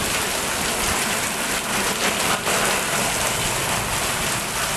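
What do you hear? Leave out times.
Heavy rain falling steadily: an even hiss of rain on the ground with scattered drop ticks.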